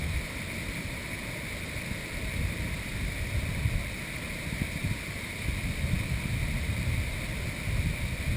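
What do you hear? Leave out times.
Waterfall rushing steadily, a constant roar of falling water.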